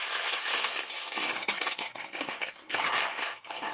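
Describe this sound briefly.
Baking paper being pulled out from under loose baked granola on a metal baking tray, crackling and rustling as the granola clusters slide off it onto the tray.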